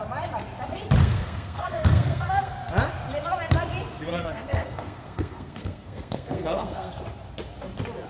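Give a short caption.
Several sharp thuds of a futsal ball.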